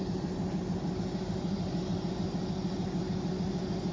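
A passenger train's heavy engine idling with a steady low hum.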